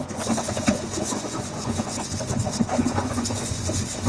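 Milled malt grist rattling and sliding inside a lidded stack of brass test sieves as it is shaken back and forth: a continuous dry, scratchy rattle.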